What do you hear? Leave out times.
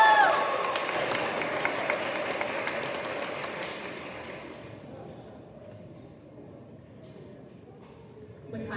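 Audience applauding in a gymnasium.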